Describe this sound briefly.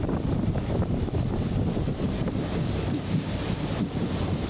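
Wind rushing and buffeting over the microphone at the open door of a moving ICF passenger coach, over the steady rumble of the train on the track, with a few sharp knocks along the way.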